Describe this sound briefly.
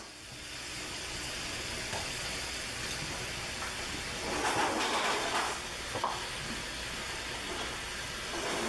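Chopped zucchini and yellow squash and browning ground beef sizzling steadily in pans on the stove.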